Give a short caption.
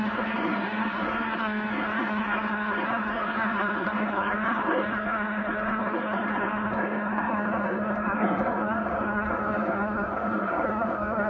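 Large gong struck with a mallet and left to ring.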